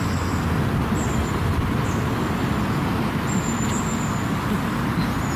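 Steady low rumble of outdoor background noise, with faint short high-pitched bird chirps now and then.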